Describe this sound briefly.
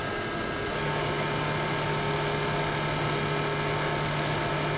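Vertical milling machine running steadily.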